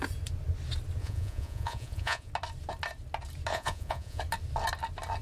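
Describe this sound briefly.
Hand-tool work: a run of scrapes, clinks and knocks in uneven clusters, over a steady low rumble.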